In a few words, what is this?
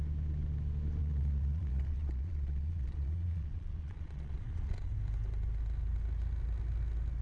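aircraft engine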